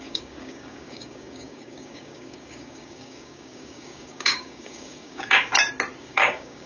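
Mostly near silence with faint light ticks, then a short cluster of sharp clinks and taps in the second half: a small glass bowl knocking against a ceramic plate as chopped garlic is tipped out onto it.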